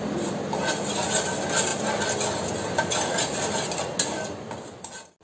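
A spoon stirring sugar and water in a pan, scraping and clinking against the pan while the sugar dissolves into syrup. The sound drops out briefly near the end.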